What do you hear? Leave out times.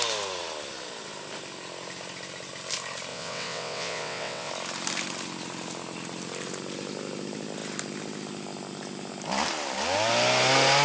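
Small petrol engine of a PC 75 motorized palm cutter revving in repeated bursts while pruning oil palm fronds.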